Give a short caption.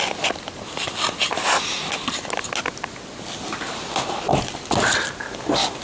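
Handling noise: irregular taps, rustles and knocks as a model locomotive's cardboard box and its packaging are turned over and moved about.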